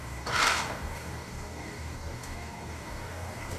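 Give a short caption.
Small kitchen handling noises.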